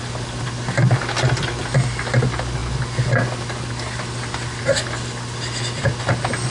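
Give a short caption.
Metal starter parts being handled and fitted by hand: scattered clicks and taps as the armature shaft, thrust washer and rear plate of a 12-volt tractor starter go together.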